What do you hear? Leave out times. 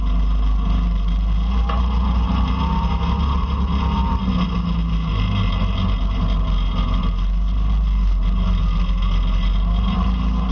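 Go-kart engine running continuously at speed over a heavy low rumble, its pitch repeatedly rising and falling as the kart speeds up and slows around the track.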